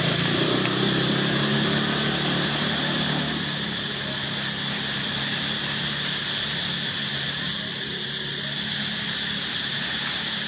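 Steady high-pitched drone of a forest insect chorus, with a low hum of a few steady tones under it that fades out about three and a half seconds in.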